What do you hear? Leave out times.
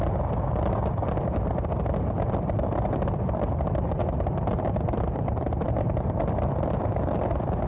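Aerial fireworks barrage: shells bursting in rapid succession, the booms and crackles running together into a continuous loud din.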